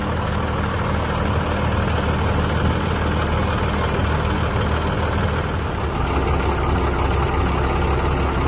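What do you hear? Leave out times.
Diesel engine of a HOWO 375 hp dump truck running steadily.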